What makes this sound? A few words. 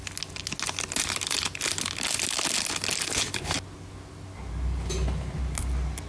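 plastic bag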